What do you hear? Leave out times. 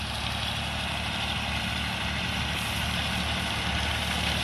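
Al-Ghazi tractor's diesel engine running steadily under load as it drives a reaper binder cutting standing wheat.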